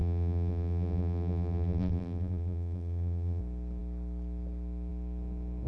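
Steady mains hum and buzz from an idle guitar rig, a Fender Tweed Deluxe clone amp with an Electro-Harmonix Double Muff fuzz pedal switched on, between passages of playing. The hum drops slightly after a faint click about two seconds in, and faint scratchy string noises come in near the end.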